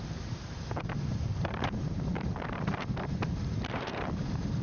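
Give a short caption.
Open off-road buggy being driven.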